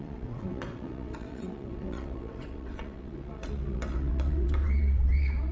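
Metal fork clicking against a plate, a scattered series of sharp clinks, with a low rumble coming in about three and a half seconds in.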